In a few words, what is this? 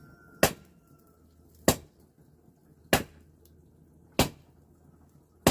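impacts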